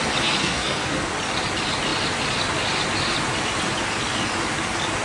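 Steady rushing of water at a small dam, with faint high chirps over it.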